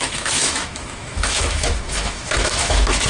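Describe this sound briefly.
A rolled diamond-painting canvas crinkling in its clear plastic sleeve and rustling as it is handled and unrolled.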